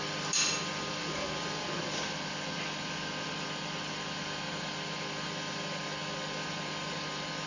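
Steady electric motor hum of a wood lathe running without cutting, with one sharp click about half a second in.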